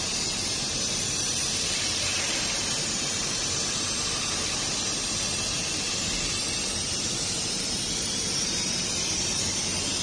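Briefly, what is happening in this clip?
Steady hiss of a 30 kW fiber laser cutting head's gas jet as it cuts through 50 mm carbon steel plate.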